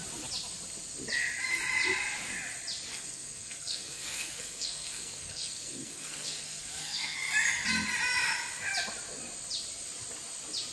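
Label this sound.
rooster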